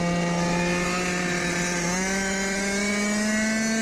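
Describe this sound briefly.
GoQuad mini quad's small petrol engine running hard under racing throttle, heard from the rider's seat.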